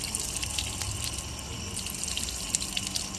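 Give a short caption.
Water dripping and trickling off a wet rock wall, a steady patter of small drops.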